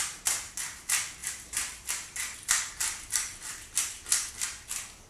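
Pepper being dispensed over food in a steady rhythm: short, crisp, scratchy strokes, about three a second.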